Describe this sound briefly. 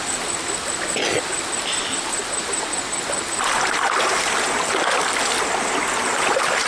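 Shallow stream running over rocks.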